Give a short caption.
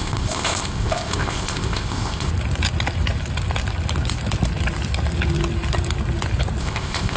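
Wood fire crackling under a grill while eggs fry in oil in a cast iron skillet: irregular sharp pops and snaps over a steady low background.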